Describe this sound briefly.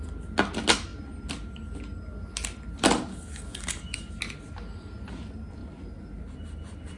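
Posca paint marker tips scratching and tapping on drawing paper.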